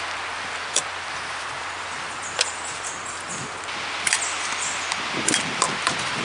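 Scattered sharp clicks and taps from handling a riflescope and a screwdriver while mounting the scope on a rifle, the loudest a little past halfway. They sit over a steady faint hiss of outdoor background.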